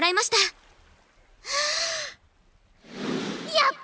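A girl's high-pitched voice in Japanese anime dialogue: a short spoken line, then a loud breathy gasp about two seconds in, and another deep breath before she speaks again.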